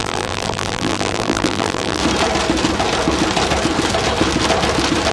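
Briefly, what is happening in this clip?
Heavy rain drumming on a car's roof and windows, heard from inside the cabin, over the low steady rumble of the vehicle driving along a flooded road.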